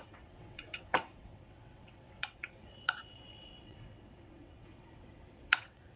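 Steel spoon clicking against a glass food container while it lifts and turns paneer in thick gravy: several sharp, scattered clinks, the loudest about half a second in and near the end.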